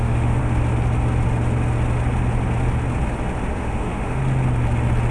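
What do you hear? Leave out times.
Emergency vehicle's engine and road noise heard from inside the cab.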